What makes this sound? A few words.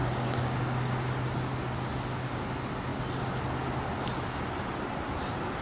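cricket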